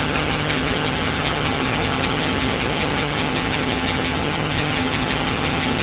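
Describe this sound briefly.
Tractor engine running steadily, powering the hydraulic brush trimmer as it cuts through spruce branches.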